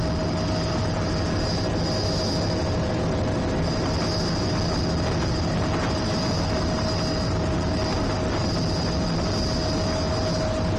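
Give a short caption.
Sikorsky helicopter's engine and rotor noise heard inside the cabin in flight: a loud, steady drone with a constant whine over it.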